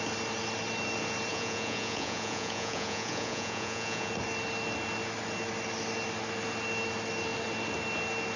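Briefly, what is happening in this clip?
Sebo vacuum cleaner running steadily, sucking air through the hose and Dyson groom tool as the tool is brushed through a long dog coat. The rush of air carries a steady high whine.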